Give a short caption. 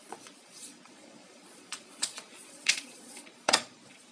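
A screwdriver backing the screws out of a PowerTec TR-901 hair dryer's plastic handle, with small handling clicks and knocks on the plastic casing.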